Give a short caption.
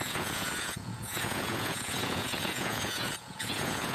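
Bamboo hoop being sanded against a sanding disc spun by a drill press: a loud, even grinding noise with several brief breaks.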